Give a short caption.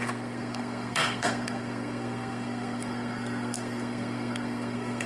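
An egg cracked into a well of flour.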